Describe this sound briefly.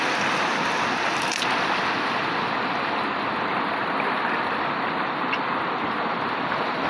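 Steady rush of a fast, shallow river.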